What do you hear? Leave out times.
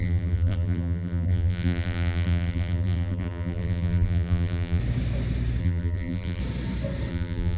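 Freight train of loaded container flat wagons rolling past close by: a steady low rumble with scattered wheel clicks and knocks.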